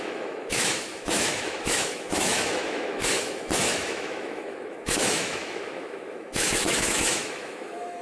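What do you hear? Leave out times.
A fireworks battery (cake) firing shot after shot.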